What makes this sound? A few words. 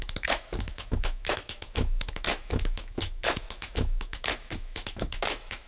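hand slaps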